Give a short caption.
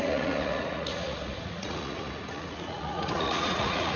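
Badminton rackets striking a shuttlecock in a rally.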